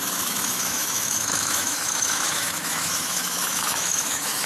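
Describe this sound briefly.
Small robot's HUB-ee wheel gear motors whirring as it drives and skid-steers, its wheels crunching and rattling over loose gravel and a pebbly concrete path. The clattering is busier in the first part and steadier later on.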